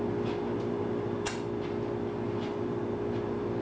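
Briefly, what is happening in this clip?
A steady machine hum, with a few faint clicks and crunches of someone chewing a bite of a toasted BLT sandwich.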